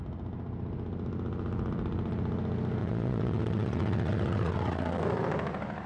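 Loaded log truck passing on the highway with its engine brake on. The low engine drone builds, peaks about four and a half seconds in as the truck goes by, then drops in pitch and fades.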